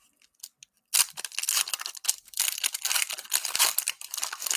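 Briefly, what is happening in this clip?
Plastic cellophane wrapper of a trading-card cello pack crinkling and tearing as it is ripped open by hand, in two spells of crackling with a short pause between.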